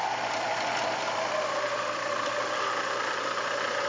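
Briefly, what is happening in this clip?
Rockwell Delta 15-inch variable-speed drill press running with its belt guard off.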